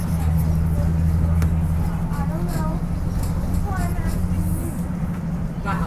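School bus engine running with a steady low drone, heard from inside the bus, its note shifting slightly just after the start. Passengers' voices talk faintly over it.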